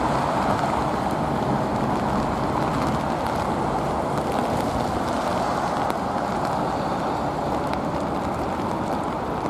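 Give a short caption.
Airbus A380 on final approach, the steady rush of its jet engines mixed with wind buffeting the microphone and rain.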